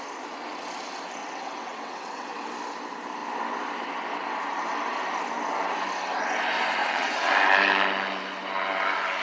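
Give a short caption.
Goodyear blimp, a Zeppelin NT airship, flying low overhead.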